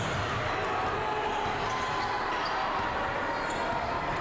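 A basketball being dribbled on a gym floor, repeated thuds of the ball amid the hum of a gym crowd.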